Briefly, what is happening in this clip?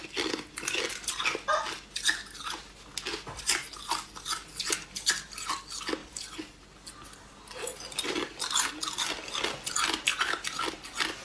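Thin sheets of clear ice being bitten and chewed close to the microphone: a dense, uneven run of sharp crunches and crackles.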